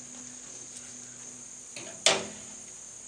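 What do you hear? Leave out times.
Steady, high-pitched chorus of insects singing.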